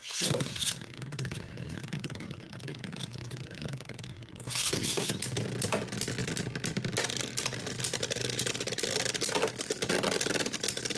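Two Beyblade Burst tops, Astral Spriggan and Savior Valkyrie, launched into a clear plastic stadium about half a second in. They spin with a steady whir and clash repeatedly with sharp plastic clacks, louder from about four and a half seconds in.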